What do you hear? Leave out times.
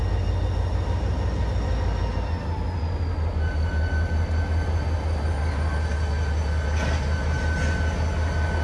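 EMD GP40-2 diesel locomotive passing close at low speed, its engine running with a loud, deep rumble.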